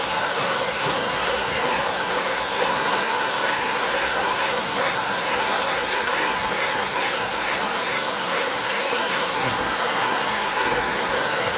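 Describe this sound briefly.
A metal lathe runs with a steady gear whine while a flat file rubs across the spinning ACME-threaded shaft, taking the wire edges off the thread tops.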